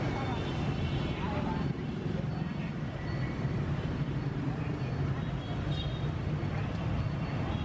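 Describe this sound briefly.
Steady street traffic noise from passing motor vehicles, a continuous low rumble, with people talking in the background.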